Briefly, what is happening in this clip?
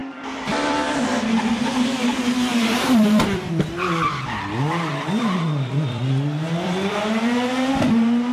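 Rally cars at full attack on a tarmac stage, one after another, including a Renault Clio and a Porsche 911 (997) GT3. The engines rev hard, rising through the gears and dropping on lift-off and downshifts, with tyre squeal at times.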